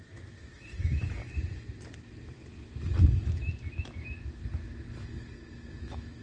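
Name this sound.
bird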